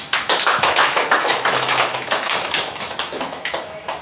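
A small group clapping, starting just after the start and thinning out near the end.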